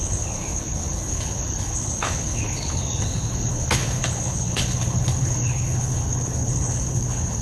Owl Creek Trail, Queeny Park, St. Louis, Missouri, USA - Under the Pawpaw
Evening recording in a pawpaw patch adjacent to the Owl Creek Trail
Missouri, United States